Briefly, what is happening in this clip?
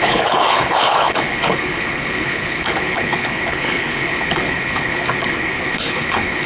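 Plastic Lego Bionicle pieces being handled and snapped together by hand.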